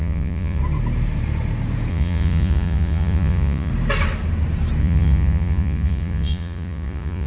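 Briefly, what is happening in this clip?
Vehicle engine heard from inside the cab while driving.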